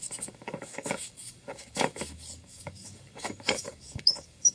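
Decompressor valve being lapped into its seat in a Malossi cylinder head: the valve is turned back and forth with a screwdriver against wet, water-soluble valve-grinding paste, giving irregular gritty scraping and ticking.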